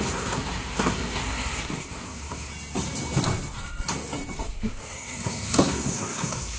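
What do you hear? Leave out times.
Automatic cup mask production line running: its pneumatic stations and indexing chain conveyor clatter steadily.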